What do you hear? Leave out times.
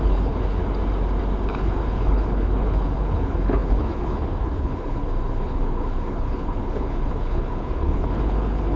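Steady low rumble of a car driving at highway speed, heard from inside the cabin: engine and tyre noise, with a faint thin steady whine above it.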